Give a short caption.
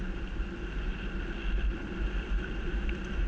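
Wind buffeting on the microphone over the steady rumble of a bicycle rolling fast along a dirt trail, with a faint click now and then.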